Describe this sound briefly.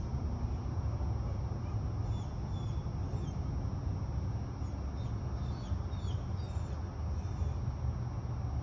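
Dog whining in faint, short, high squeaks that come and go, the anxious vocalizing of a nervous dog holding position on its training mat, over a steady low hum of room noise.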